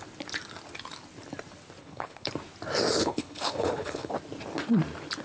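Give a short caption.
Close-miked chewing and biting on chicken feet: irregular sharp clicks throughout.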